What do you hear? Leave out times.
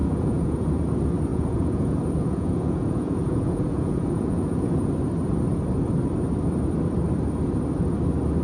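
Steady cabin noise of an Airbus A319 in flight, heard from a window seat: the jet engines and the air rushing past the fuselage make a dense, even low rumble.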